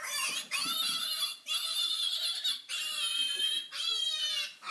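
Piglet squealing while being held, a run of about six high-pitched squeals, each up to about a second long, with short breaks between them.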